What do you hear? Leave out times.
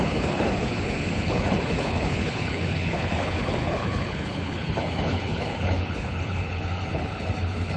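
Seoul subway electric train approaching and running past close by, its VVVF traction inverter giving steady whining tones over a low hum.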